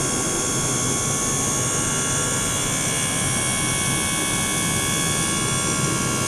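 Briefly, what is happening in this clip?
Small gear pump's electric motor running steadily, a hum with several fixed whining tones as it circulates water through the tubing.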